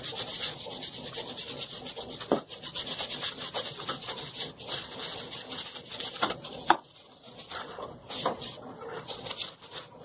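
Stiff plastic broom bristles scrubbing a wet, soapy ceramic tile floor in quick back-and-forth strokes, with a brief pause a little past halfway and an occasional sharp knock.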